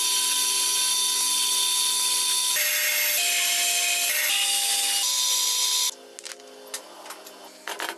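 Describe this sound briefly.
Metal lathe turning a steel shaft.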